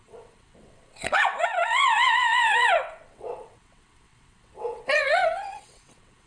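A small terrier whining in fear at fireworks. A sharp crack about a second in runs straight into a long, wavering, high-pitched whine. Faint short whimpers follow, then a second, shorter rising whine about five seconds in.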